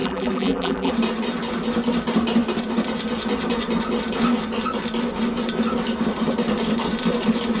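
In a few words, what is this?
drain snake machine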